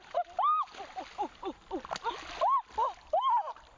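Splashing and sloshing in shallow muddy water as a large fish is grabbed by hand, under a string of short, high, excited voice cries, about three or four a second.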